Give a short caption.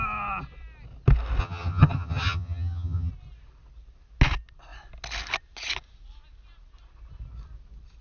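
Airsoft AK-style rifle firing.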